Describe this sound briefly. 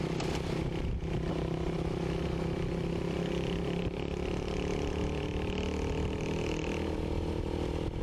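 Vehicle engine running steadily while driving, a constant drone with road noise.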